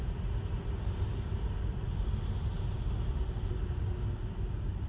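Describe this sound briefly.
Low rumble of a vehicle on the move at road speed.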